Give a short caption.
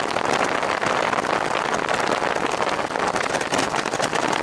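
Wind rushing over the microphone together with the engine of an open-cockpit ultralight aircraft, a Fox V4, running at low power through the landing and the roll along the runway.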